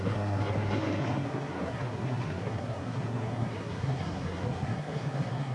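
Engine and road noise of a moving car heard from inside the cabin, a steady low drone.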